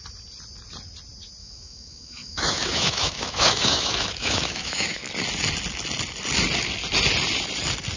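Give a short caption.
A steady high-pitched drone of insects calling in the background.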